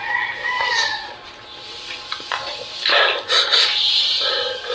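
A dog whining in a thin high tone for about a second at the start, then the wet clicks and smacks of someone eating and tearing apart grilled chicken by hand, loudest a little after the middle.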